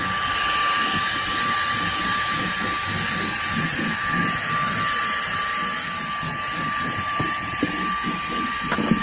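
Dyson cordless handheld vacuum running steadily with a crevice tool on car boot carpet: a constant high whine over a loud rushing hiss, with a few sharp knocks near the end.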